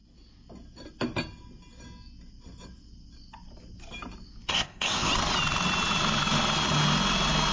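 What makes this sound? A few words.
power drill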